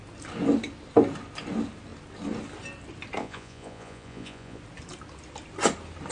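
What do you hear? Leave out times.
Eating sounds: scattered wet lip smacks, mouth clicks and chewing as two people eat soup and pounded yam by hand and lick their fingers.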